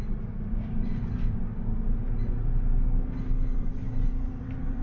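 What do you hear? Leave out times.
Inside a Seoul city bus under way: a heavy low rumble of engine and road noise, with a low drone that slowly rises in pitch as the bus gathers speed. A few light rattles come through the rumble.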